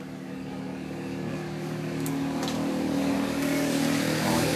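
A motor vehicle engine running and growing steadily louder, as if coming closer, then easing off right at the end, with two light clicks about halfway through.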